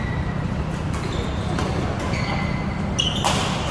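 Badminton rally: a racket strikes the shuttlecock with one sharp crack about three and a half seconds in, with several short squeaks of court shoes on the hall floor before it and a steady low hum of the hall underneath.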